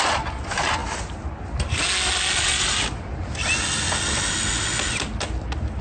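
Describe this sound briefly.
Hand assembly work on a tunnel of white plastic pipe arches: a run of mechanical clicks and ratcheting.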